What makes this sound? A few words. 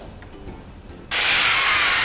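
cooking spray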